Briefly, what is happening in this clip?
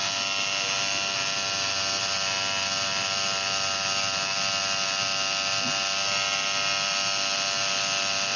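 Tattoo machine buzzing steadily while the needle works ink into the skin of a wrist.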